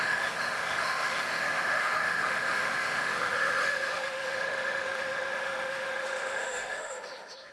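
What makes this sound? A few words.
table saw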